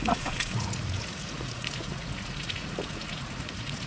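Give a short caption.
Light rain pattering on a tarp overhead, a scatter of small irregular drips.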